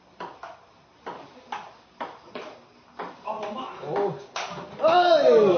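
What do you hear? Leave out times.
Table tennis rally.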